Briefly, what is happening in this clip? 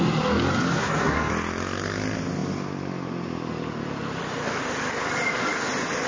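A dirt motorcycle rides past.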